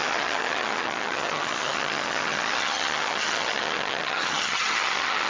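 Steady wash of ice rink noise during an ice hockey game, with a couple of brief brighter scrapes around the middle.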